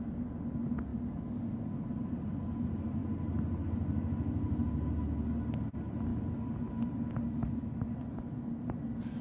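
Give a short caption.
Cabin noise of a Class 710 electric multiple unit under way: a steady hum over the running rumble.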